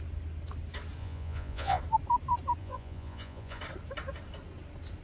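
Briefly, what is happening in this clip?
Young backyard hens clucking softly close to the microphone.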